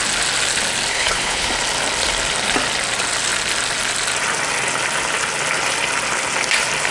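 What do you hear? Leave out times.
Food hitting a hot stainless-steel pan and sizzling loudly as it fries, starting abruptly. A wooden spoon stirs it through.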